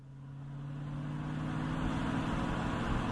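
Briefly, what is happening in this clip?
Car being driven, heard from inside the cabin.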